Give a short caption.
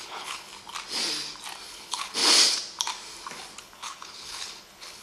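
A person biting into and chewing raw green onions (scallions).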